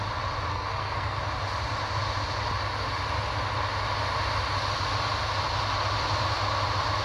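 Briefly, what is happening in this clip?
Combine harvester running steadily as it harvests dry corn, a continuous machine drone with a low hum that grows slowly louder as it comes closer.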